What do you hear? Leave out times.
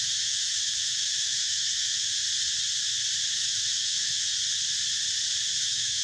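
Steady, unbroken high-pitched drone of an insect chorus.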